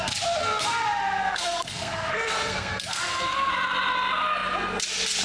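Bamboo shinai striking kendo armour with several sharp cracks, over overlapping long kiai shouts from several practitioners. A steady low hum runs underneath.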